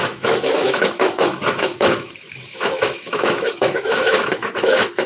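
A steel spoon clinks and scrapes against an aluminium kadai while stirring chopped onions and garlic paste frying in oil. The clatter is repeated and uneven, with a brief lull about two seconds in.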